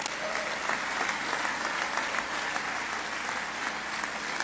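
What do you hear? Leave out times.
An audience applauding.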